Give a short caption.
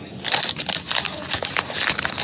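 Clear protective plastic film crinkling as it is peeled and pulled off a new scooter's body panel.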